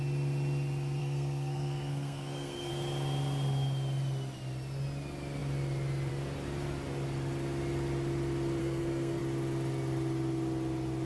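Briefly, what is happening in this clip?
Single-turbo Nissan VQ35DE 3.5-litre V6 of a G35 running at a held, steady engine speed on a chassis dyno.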